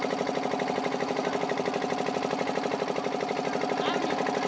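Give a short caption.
Outboard motor idling steadily, a fast even pulsing with a constant hum.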